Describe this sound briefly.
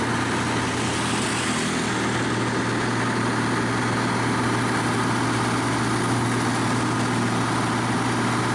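Truck diesel engine idling steadily.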